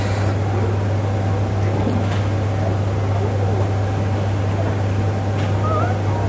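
A steady low mechanical hum with an even hiss and a faint steady higher tone, unchanging throughout, with a brief hissing rustle at the very start.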